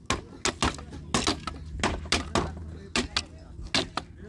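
Hammer blows driving nails into wooden pallet slats: about a dozen sharp strikes at uneven intervals, some in quick pairs.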